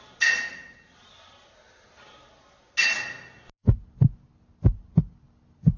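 Deep double thumps like a heartbeat, one pair about every second, over a low steady hum, starting about three and a half seconds in. Before that, a steady hiss with two bright swooshing hits.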